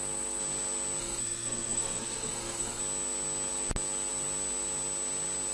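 Steady electrical hum and hiss with a thin high whine, and a low buzz pulsing on and off about twice a second. A brief click comes about four seconds in.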